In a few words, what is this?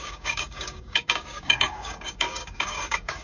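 copper pipe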